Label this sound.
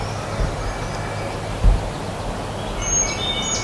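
turkey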